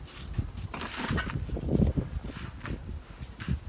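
Loose potting mix poured into a black plastic nursery pot, with a rustling pour about a second in and scattered knocks and thumps as the pots are handled.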